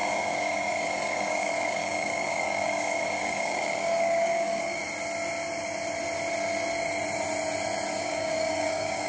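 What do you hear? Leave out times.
A car windscreen wiper motor, run from a computer power supply, driving a Sherline mini lathe with a steady whine as the spindle turns a metal bar.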